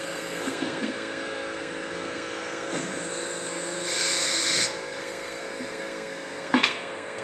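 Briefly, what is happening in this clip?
Factory machinery humming steadily while metal pot bodies are handled.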